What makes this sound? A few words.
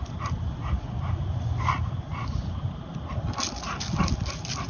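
dog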